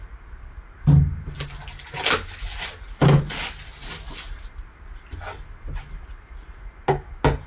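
A shrink-wrapped cardboard card box and a folding knife being handled on a tabletop: a few sharp knocks as the box is set down, with brief plastic rustling, then three quick knocks near the end as the knife is picked up.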